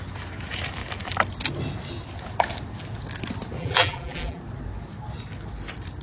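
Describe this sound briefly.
Steel chains and their hooks clinking and jangling in sparse, irregular clicks as they are pulled out of whole roasted chickens.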